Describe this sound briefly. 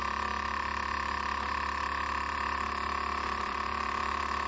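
SEL 1550 Major model steam engine running steadily under steam, a continuous even sound with a high tone and hiss that grows slightly louder. The engine, which arrived seized, is running pretty well.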